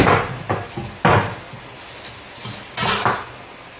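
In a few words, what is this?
cutting board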